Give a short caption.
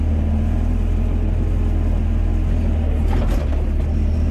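Doosan DX55 mini excavator's diesel engine running steadily with a heavy low rumble, heard from the cab while the bucket digs a trench. A few short knocks sound along the way.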